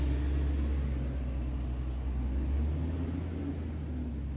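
Low engine rumble of a motor vehicle on the road alongside, steady with a faint hum of pitched tones above it, easing off slowly.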